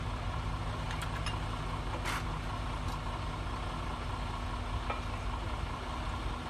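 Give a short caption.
Heavy diesel engine idling steadily with a low hum.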